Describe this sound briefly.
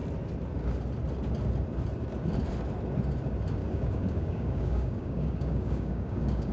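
Passenger train running along the line, heard from inside the carriage: a steady loud rumble of wheels on track.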